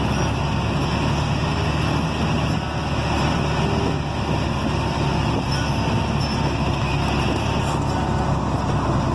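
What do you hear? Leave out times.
Steady drone of farm machinery heard from inside a tractor cab: the tractor's engine and a John Deere combine running alongside as it augers wheat into the grain cart.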